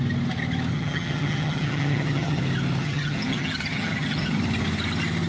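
Stuart light tank driving past at speed, its engine running loud and steady with tracks rolling on pavement. The engine note shifts about three and a half seconds in.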